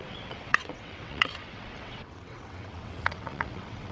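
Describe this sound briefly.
Metal spoon clinking and scraping against a tin of wet cat food as the food is spooned out onto a dish: a handful of separate sharp clicks over a steady low background hum.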